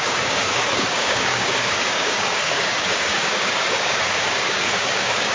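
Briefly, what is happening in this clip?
Small waterfall cascading over rock slabs: a steady rush of falling water.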